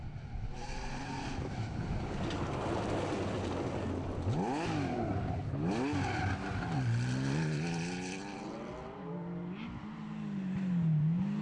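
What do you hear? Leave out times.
Historic rally cars driven flat out, one after another: engines revving hard, pitch climbing and dropping back at each gear change. First an air-cooled Porsche 911 flat-six on a gravel stage, later an Alpine A110 and a Ford Escort on tarmac.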